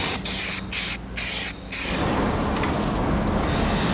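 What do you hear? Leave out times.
A sequence of workshop sounds on a painted plywood panel. It opens with quick strokes of hand sanding with a sanding block.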